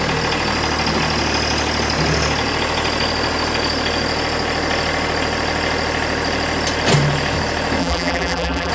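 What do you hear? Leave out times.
Compact tractor engine running as the tractor is driven up and into the garage, growing louder as it comes near.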